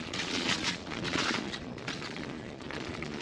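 Rough, rushing outdoor noise with crackles in uneven surges: wind and riding noise on a mountain biker's camera microphone out on the trail.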